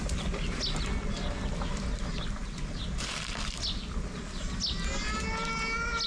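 Small birds chirping in short, high notes every second or so. A brief splash about three seconds in as hot water is tipped from a ladle, and a longer even-pitched animal call about five seconds in.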